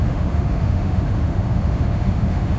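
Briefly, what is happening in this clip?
Turbofan jet engines running.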